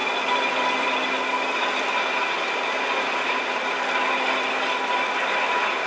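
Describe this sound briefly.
Railway turntable rotating with an EF81 electric locomotive on its deck.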